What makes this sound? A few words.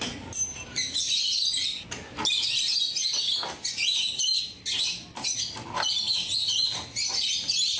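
shock absorber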